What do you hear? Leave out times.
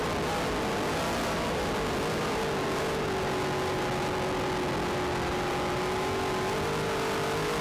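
A dirt modified race car's V8 engine heard from inside the cockpit. It runs steadily at low throttle.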